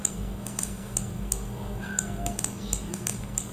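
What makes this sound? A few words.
computer keyboard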